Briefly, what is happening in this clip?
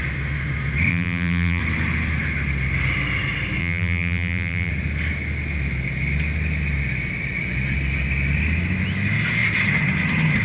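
V8 engine of a 4x4 off-road truck labouring up a steep sandy climb, a steady low drone under load.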